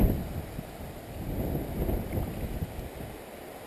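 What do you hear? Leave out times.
Wind buffeting the microphone on a riverbank, rising and falling, over the flow of the river.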